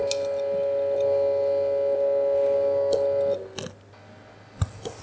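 Stepper motor driven by an A4988 driver, giving a steady whine of two pitches as it drives the Y axis toward its limit switch for calibration. The whine cuts off suddenly about three and a half seconds in, and a single sharp click follows about a second later.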